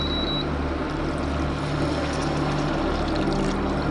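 Water poured from a kettle into a steel pan of meat and vegetables, a steady pouring splash that starts about a second in, over a low steady hum. A few short high beeps sound at the very start.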